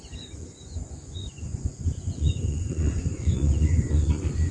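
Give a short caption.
Open-air riverside ambience: a low, uneven rumble like wind noise, with small birds chirping and giving short calls on and off.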